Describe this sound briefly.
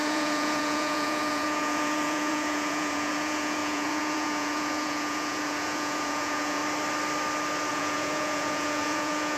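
Truck-mounted mist-blower pesticide sprayer running steadily, its engine and fan making a loud, even drone with a strong steady hum.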